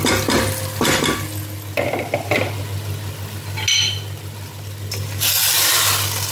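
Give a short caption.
Wooden spatula stirring dry rice and orange lentils in a stainless steel pot, the grains rattling and scraping against the metal with clicks of the spatula on the pot, and a light sizzle as the rice toasts in the oil with the sautéed aromatics.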